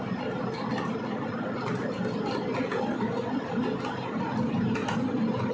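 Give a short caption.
Light clicks and scraping from wiring a plastic modular switchboard by hand: a wire end is pushed into a socket terminal and a small screwdriver tightens the terminal screw.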